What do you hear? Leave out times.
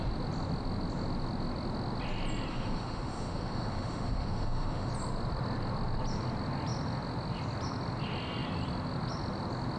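Woodland ambience.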